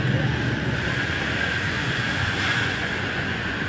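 A large coach bus idling close by: a steady engine hum with a steady high whine over it, amid the noise of street traffic.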